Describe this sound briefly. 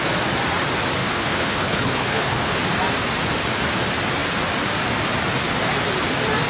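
Steady rush of river water, an even hiss that does not change.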